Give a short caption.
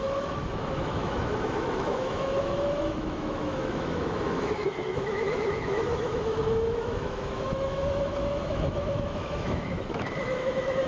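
Electric indoor go-kart's motor whining, its pitch rising and falling over and over as the kart speeds up on the straights and slows for the corners, over a steady rumble from the chassis and tyres on the track.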